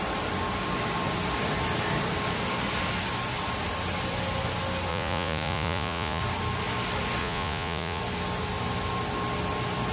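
Mark VII SoftWash XT rollover car wash running its brush pass: a steady rush of spinning cloth brushes and spraying water, with a faint steady hum underneath.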